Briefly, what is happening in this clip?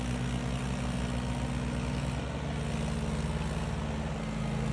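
John Deere farm tractor's diesel engine held at high revs, running steadily with small changes in pitch, while its rear tyres spin in place in a burnout, with a hiss of tyre scrub over the engine.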